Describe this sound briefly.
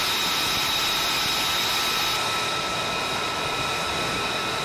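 F-35A's Pratt & Whitney F135 jet engine running on the ground during a hot-pit refuel: a steady rushing noise with a high whine of several steady tones.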